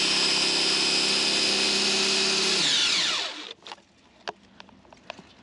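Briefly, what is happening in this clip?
Power drill driving a 1-1/8-inch hole saw on an extension to bore a hole: a few knocks.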